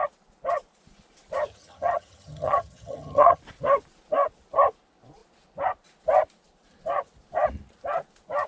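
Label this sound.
dog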